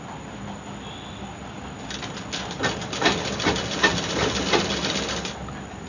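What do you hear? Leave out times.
Black sewing machine stitching cloth.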